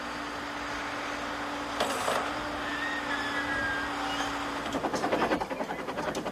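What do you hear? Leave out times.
A backhoe's engine runs steadily.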